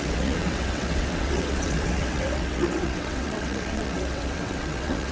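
Water running steadily into a live-fish tank, a continuous pouring and splashing flow with a faint steady hum under it.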